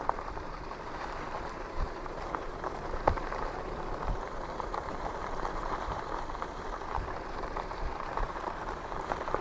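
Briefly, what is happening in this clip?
Lectric e-bike tyres rolling over an unpaved road: a steady gritty hiss with scattered small ticks, over a low rumble.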